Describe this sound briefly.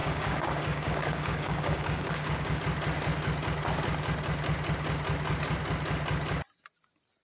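Truck's diesel engine idling with a steady low pulsing hum. A few heavy thuds sound over it as oil palm fruit bunches are pitched into the steel truck bed.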